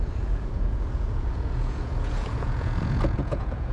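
A steady low rumble of wind and water noise around a small boat, with a few light clicks and taps about three seconds in from handling the hooked trout and its metal spoon.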